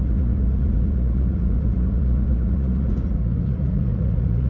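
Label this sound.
dump truck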